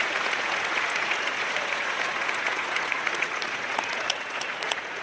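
Crowd applauding: many hands clapping together, gradually fading away.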